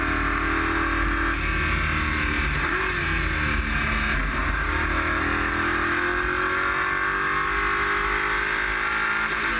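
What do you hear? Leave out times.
Race car engine heard from inside the stripped, caged cabin, running loud, its pitch falling and climbing again several times as the car is driven.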